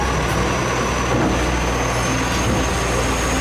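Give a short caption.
Automated side-loader garbage truck running at the curb while its hydraulic arm lifts and tips a wheeled cart into the hopper. The diesel engine and hydraulics make a steady rumble with a thin high whine over it.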